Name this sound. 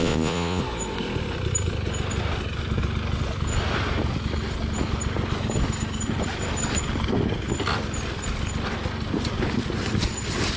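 dirt bike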